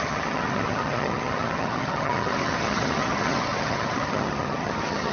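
Wine sizzling with a steady hiss as it deglazes a very hot cast iron pan, cooking off its alcohol, with a couple of light taps from the wooden spoon.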